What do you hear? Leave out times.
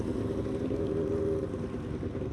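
Motorcycle engines passing one after another through a tight bend, their pitch rising and falling as the riders roll off and accelerate out of the curve.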